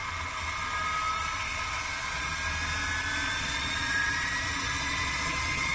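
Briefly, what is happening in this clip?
Quadcopter's electric motors and propellers starting abruptly and running with a steady whine that slowly rises in pitch.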